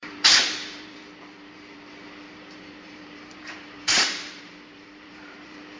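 Workshop machine cycling: two loud sharp bangs about three and a half seconds apart, each with a short hissing tail, over a steady machine hum.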